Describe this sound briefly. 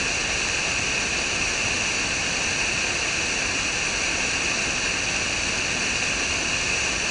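Rushing water of a waterfall cascading over rocks.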